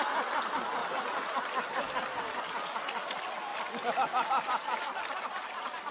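Studio audience laughing loudly, the laughter swelling again about four and a half seconds in and then dying down.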